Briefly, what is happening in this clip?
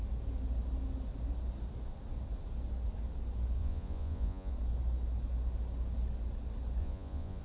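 Passenger train running: a steady low rumble with sharp clicks and rattles from the wheels and car.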